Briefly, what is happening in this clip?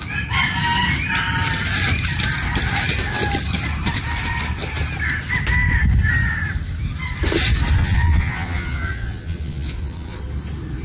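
Rooster crowing.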